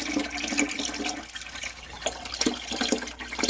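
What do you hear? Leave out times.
Water running steadily out of a steam boiler's drain into a bucket as the boiler is drained down.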